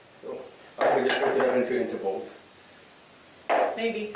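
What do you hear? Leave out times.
Women's voices.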